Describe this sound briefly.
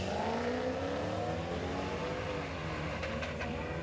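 Two forced-induction drag cars, one of them a first-generation Chevrolet Camaro, launching at full throttle side by side.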